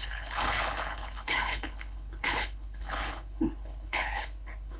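Fresh green peas tipped from a glass bowl into a steel pot of soup, a short rushing splash, followed by a metal spoon stirring the soup and clinking against the pot several times.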